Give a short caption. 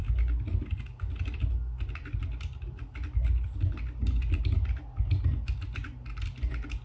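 Fast, continuous typing on a split mechanical keyboard fitted with silent tactile switches (Boba U4 stems, unlubed), SA-profile keycaps and a 3D-printed case: a dense, irregular stream of muted keystrokes with a low thud to each press.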